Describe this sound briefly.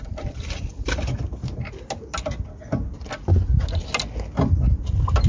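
Irregular metal clicks, taps and scrapes of a flathead screwdriver prying a Mitsubishi Lancer Carisma's rear brake caliper off its disc.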